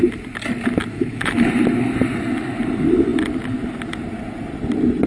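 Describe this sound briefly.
Muffled underwater sound picked up by a submerged camera: water gurgling and sloshing around the microphone.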